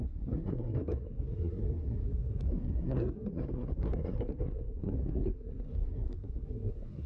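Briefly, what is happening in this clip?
Wind buffeting an action camera's microphone.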